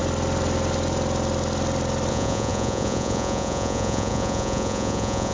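Engine running at a steady speed, a loud even hum with a hiss over it.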